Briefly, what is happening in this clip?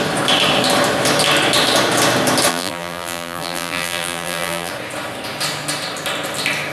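Wet sucking and gurgling of a vampire drinking blood from a bite wound in the neck.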